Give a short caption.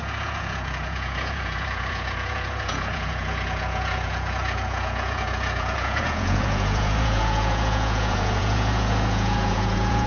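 Diesel engines running: the Case 580 backhoe loader's engine works while it dumps a bucket of sand into the dump truck.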